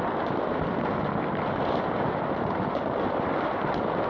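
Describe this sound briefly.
Strings of firecrackers and fireworks going off in a dense, continuous crackle, a steady loud barrage of pops with no break.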